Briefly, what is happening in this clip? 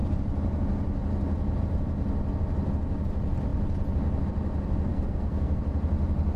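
Isuzu Gala III coach's 12PE1 V12 diesel engine running as the bus travels, a steady low drone that holds an even pitch and level.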